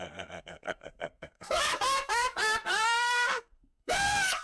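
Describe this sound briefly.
A man's impression of the Joker's laugh.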